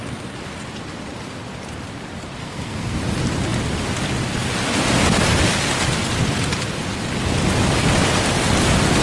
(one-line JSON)
{"title": "JQGM+RP Filotas, Greece - Leaves", "date": "2021-12-27 16:25:00", "description": "record by: Alexandros Hadjitimotheou", "latitude": "40.63", "longitude": "21.78", "altitude": "851", "timezone": "Europe/Athens"}